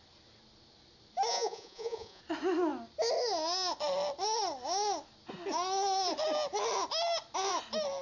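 A young infant girl's first laughs: after a quiet start, a string of short, high, rising-and-falling laughing squeals begins about one and a half seconds in and keeps coming.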